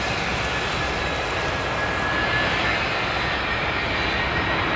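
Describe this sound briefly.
Airbus A320 jet engines on final approach with landing gear down.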